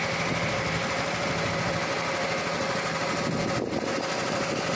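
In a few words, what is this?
scooter engine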